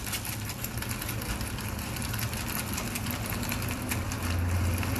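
Aluminium foil crinkling and silver jewellery rattling in a foil-closed cup of hot water and baking soda as it is shaken to clean tarnished 925 silver: a fast, steady stream of small clicks and rustles over a steady low hum.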